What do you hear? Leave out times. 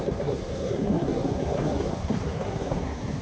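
Heavy surf breaking on a pebble beach.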